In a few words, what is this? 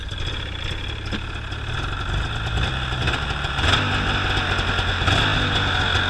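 snowmobile engine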